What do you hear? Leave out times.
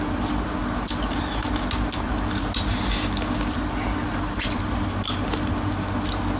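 Close-miked mukbang eating.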